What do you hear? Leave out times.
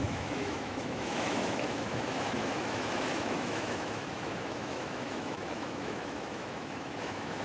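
Sea water rushing and churning along the side of a moving ship's hull, a steady wash of noise.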